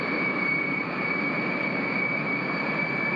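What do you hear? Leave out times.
Ilyushin Il-62 airliner's four rear-mounted jet engines running up to high power: a strong high whine climbing slowly in pitch over a dense jet rush.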